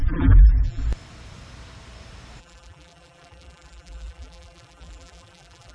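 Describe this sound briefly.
2020 Chevrolet Tahoe driving over alternating speed bumps, heard at the hitch bike rack.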